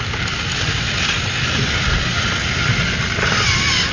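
Battery-powered Thomas & Friends TrackMaster toy trains running on plastic track: the steady whirr of their small electric motors and wheels.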